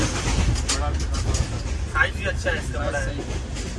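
Passenger train coach running along the track, a steady low rumble, with a few sharp clicks about a second in.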